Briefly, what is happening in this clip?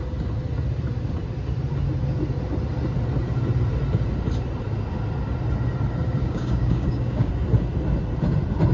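Metra bilevel commuter coaches rolling past at speed, with a steady rumble of steel wheels on rail.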